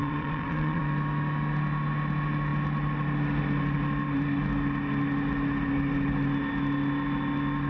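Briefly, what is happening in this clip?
Motorcycle engine pulling away from a standstill and accelerating through the gears.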